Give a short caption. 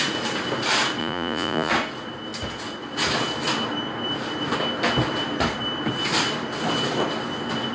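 Commercial bakery kitchen din: a steady machine rush with a thin high whine running throughout, broken by frequent clatters and knocks of trays and utensils being handled.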